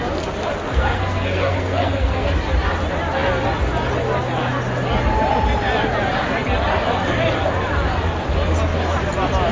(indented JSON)
{
  "title": "Dorotheenstraße, Berlin, Deutschland - climate justice",
  "date": "2021-09-24 13:57:00",
  "description": "24th of september climate march",
  "latitude": "52.52",
  "longitude": "13.38",
  "altitude": "47",
  "timezone": "Europe/Berlin"
}